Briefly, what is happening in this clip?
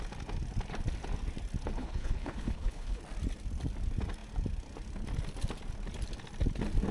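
E-mountain bike riding down a rough trail: a constant heavy rumble, with many sharp knocks and rattles as the bike goes over bumps.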